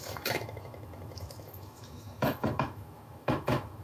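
Plastic snuffer bottle and gold pan being handled: a faint click early, then a quick run of sharp plastic clicks and knocks a little past halfway, and two more near the end.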